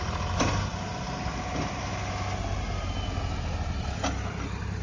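Tractor diesel engine running steadily, with a couple of short knocks about half a second in and again past the middle.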